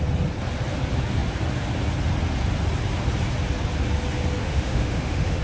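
Niagara's Horseshoe Falls: a steady, deep roar of water pouring over the brink, with the rapids rushing above it.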